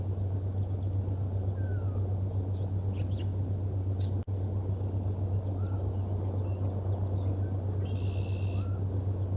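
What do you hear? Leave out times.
Outdoor ambience.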